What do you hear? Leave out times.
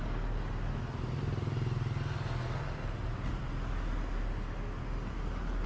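Street traffic.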